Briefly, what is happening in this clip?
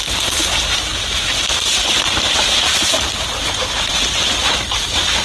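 Light rustling and scuffing of a backpack being shouldered and its shoulder straps adjusted.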